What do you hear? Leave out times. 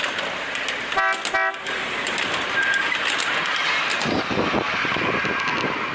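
Miniature streamliner-style park train passing close by.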